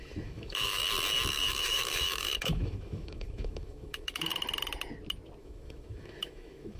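Heavy conventional big-game fishing reel ratcheting while fighting a hooked bull shark: a loud, fast buzzing run of clicks lasting about two seconds as the spool turns, then a shorter, uneven burst of clicks and a few single clicks.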